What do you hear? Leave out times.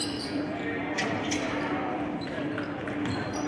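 Basketball game in a gym hall: a ball bouncing on the hardwood and voices of players and spectators.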